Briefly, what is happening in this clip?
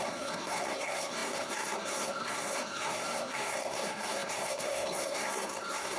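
Wood lathe running while a hand turning tool cuts a large spinning wooden block: a rough, chattering scrape over the machine's steady whine.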